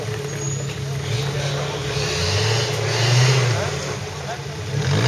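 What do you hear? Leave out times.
Engine of a caged Suzuki trial 4x4 revving hard in bursts that rise and fall, as the vehicle claws over a steep dirt bank with its front wheels spinning and throwing dirt.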